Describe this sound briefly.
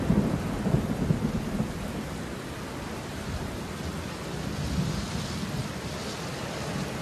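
Thunderstorm.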